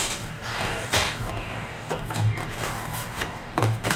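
Small cardboard trading-card hobby boxes being handled, slid and set down on a table: a scattering of light knocks and rubs, about one every second.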